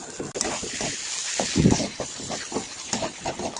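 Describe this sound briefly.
Okra fry sizzling in a metal kadai, with a perforated steel spatula scraping and knocking against the pan as it is stirred.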